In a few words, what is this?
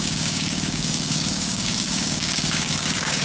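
hose water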